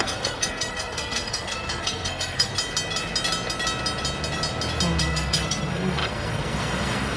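Freight train of covered hopper cars rolling past with rapid metallic clicking, which stops abruptly about five and a half seconds in. A truck's engine then rises as it drives past close by.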